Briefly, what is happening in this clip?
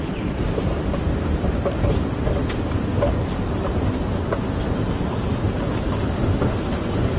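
Escalator running, heard from on the moving steps: a steady low rumble from the drive and step chain, with a few faint clicks.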